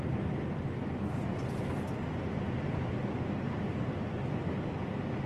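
Steady drone of an HGV lorry's engine and tyre noise heard from inside the cab while driving at road speed.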